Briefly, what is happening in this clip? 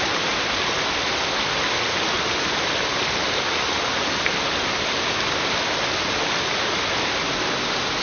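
Artificial rain from a perforated bamboo pipe: a curtain of water drops falling onto rocks and shallow stream water, a steady splashing hiss.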